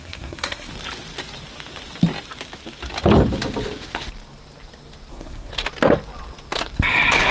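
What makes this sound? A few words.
griddle sizzle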